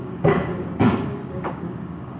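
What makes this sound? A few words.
cooking utensils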